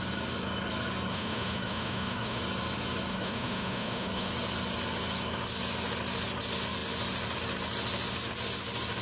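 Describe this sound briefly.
Compressed-air paint spray gun hissing as it sprays.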